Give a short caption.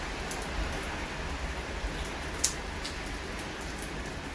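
Steady rain falling, with scattered close drops ticking now and then over the even hiss.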